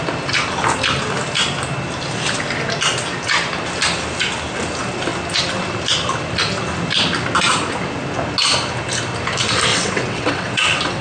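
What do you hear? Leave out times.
Close-up eating sounds of shrimp being eaten by hand.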